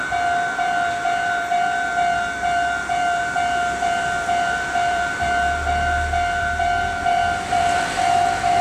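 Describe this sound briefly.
Japanese level-crossing warning bell ringing in a steady, evenly repeated two-tone clang.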